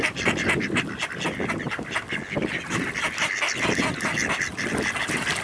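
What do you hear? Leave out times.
Mallard ducks quacking in quick, repeated runs.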